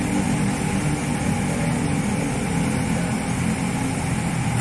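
Coach bus diesel engine idling steadily with a low, even rumble.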